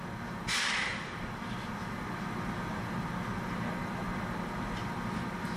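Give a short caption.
Inside a JR West 521 series electric train.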